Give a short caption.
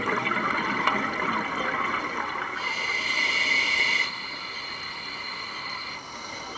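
Scuba diver breathing through a regulator, heard underwater.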